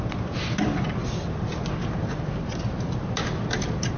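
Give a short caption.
Irregular small clicks and rattles of screws, hand tools and plastic and metal parts being handled while the weight-adjustment trigger handle is taken off a Grammer MSG95 seat, over a steady low hum.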